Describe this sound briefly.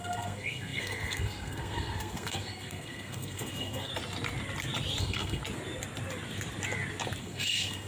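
House crows calling now and then while they feed, with sharp clicks of beaks pecking at grain and the bowl.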